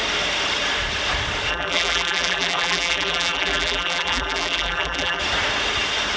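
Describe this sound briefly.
Standing 2-6-2 steam locomotive hissing steadily as steam escapes, with no chuffing.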